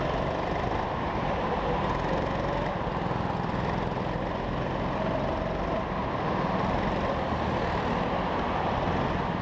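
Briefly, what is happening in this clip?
Go-kart's small petrol engine running hard, heard from onboard the kart, its pitch drifting up and down with the throttle under a loud rushing noise.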